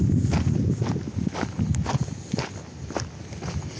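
Footsteps crunching on a dirt and gravel path, about two steps a second, from a person walking with a handheld camera.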